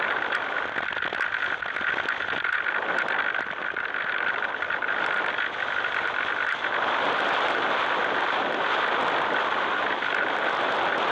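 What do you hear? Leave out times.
Motor and propeller of an FPV model plane in flight, heard through the onboard camera's microphone: a steady high whine over a constant rush of wind, with small swells in loudness.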